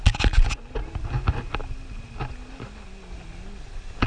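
A cluster of sharp knocks and bumps, loudest about half a second in, with two more near the end: handling noise from the camera being turned around and repositioned.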